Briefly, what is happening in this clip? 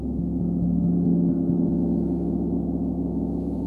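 A 36-inch Metatron gong played with a soft fleece-headed Olli Hess Moveline mallet, its sustained shimmering wash swelling steadily louder and brighter as the gong's higher overtones open up.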